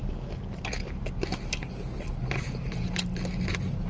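Close-up chewing of a mouthful of salad, with scattered crisp crunches and clicks.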